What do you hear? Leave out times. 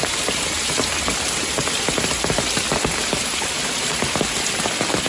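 Steady rain falling: a dense, even hiss with many close, sharp drop hits.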